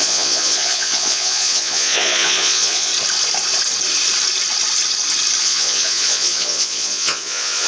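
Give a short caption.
Kitchen tap running into a stainless steel sink, the water splashing over a flannel coffee filter as it is rinsed by hand.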